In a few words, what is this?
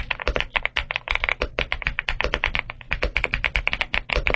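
mechanical keyboard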